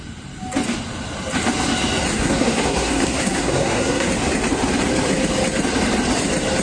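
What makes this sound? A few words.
train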